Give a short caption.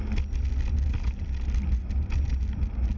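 Wind buffeting the microphone of a bicycle-mounted action camera, a heavy steady rumble, mixed with the bicycle's tyres rolling over rough asphalt.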